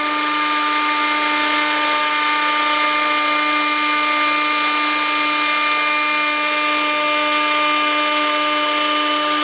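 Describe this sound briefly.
A power tool motor running at one steady speed: a constant whine over a hiss.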